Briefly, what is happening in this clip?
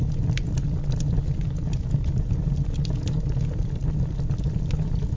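Fire burning close by: a steady low rumble with scattered sharp crackles.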